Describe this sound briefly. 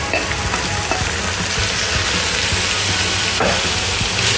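Raw ground beef frying and sizzling in a hot pan while a wooden spoon stirs it, scraping and knocking against the pan in scattered clicks.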